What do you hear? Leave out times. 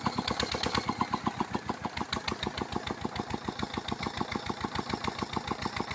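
Old Petter-type diesel engine running steadily with an even, fast exhaust beat while it drives a water pump by belt.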